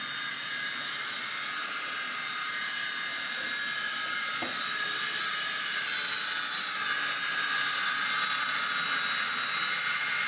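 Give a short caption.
Gyro U6 remote-controlled toy helicopter's electric motors whining and rotor blades whirring steadily in flight.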